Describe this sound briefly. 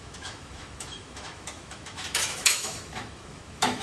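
Sheet-metal radiator core support on a 1970 Plymouth AAR Cuda body being worked loose by hand: light metallic ticking and rattling.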